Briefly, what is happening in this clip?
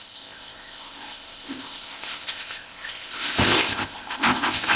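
Crickets or similar insects trilling steadily on two high pitches.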